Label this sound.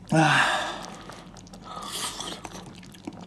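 person eating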